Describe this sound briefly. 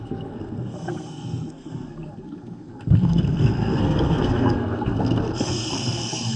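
Scuba regulator breathing underwater.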